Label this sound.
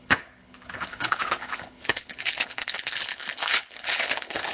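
card pack wrapper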